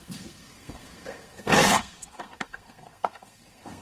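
Short clicks and rattles of a leash being unclipped and swapped on a dog's collar, with one brief loud rushing noise a little under two seconds in.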